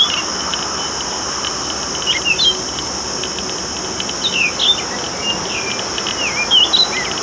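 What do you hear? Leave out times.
A steady, high-pitched drone of an insect chorus.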